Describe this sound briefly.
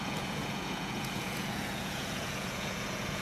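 Engines of emergency vehicles idling, heard as a steady low hum.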